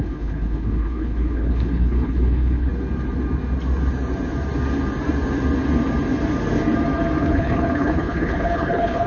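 Sóller tramway's vintage wooden electric tram and its trailer cars passing close by on street track, a steady low rumble of steel wheels on the rails. A thin steady whine comes in near the end as the cars go past.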